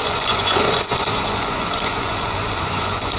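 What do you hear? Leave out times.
Birds pecking at sunflower seeds on a feeder tray.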